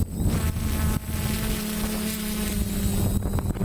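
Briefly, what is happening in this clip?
Quadcopter's electric motors and propellers buzzing in a steady hover, heard from the camera on board, with wind rushing on the microphone.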